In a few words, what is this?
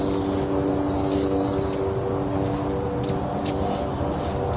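bird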